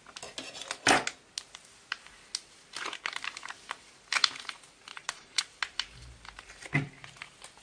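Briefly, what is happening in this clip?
Thin plastic piping bags crinkling and rustling as they are squeezed, snipped open with scissors and torn away from kinetic sand, with a few sharp clicks.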